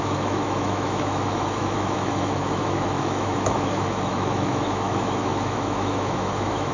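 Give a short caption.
Steady hum and hiss of an electric fan running.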